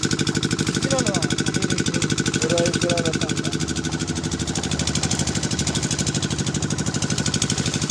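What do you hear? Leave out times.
An engine running steadily at an even, rapid chug.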